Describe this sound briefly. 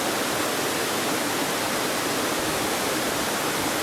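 Waterfall cascading over rock ledges: a steady, unbroken rush of falling water.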